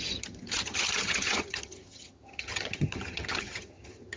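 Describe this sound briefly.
Plastic packaging bags crinkling and rustling in irregular bursts as hands handle them and pull them open.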